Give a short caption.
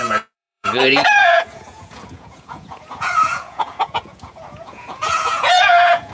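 Chickens clucking and calling, with a rooster crowing.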